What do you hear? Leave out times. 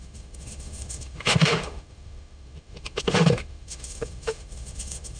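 Dry raffia strands rustling and crinkling as hands handle and press tassels onto a frame, with scattered light ticks.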